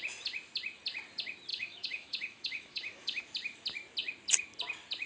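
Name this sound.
bird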